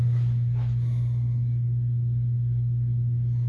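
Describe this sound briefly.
Steady low electric hum with faint higher overtones, unchanging in pitch and level throughout.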